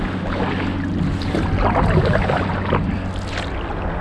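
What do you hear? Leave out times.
A small yellow perch dropped back into the water lands with a short splash.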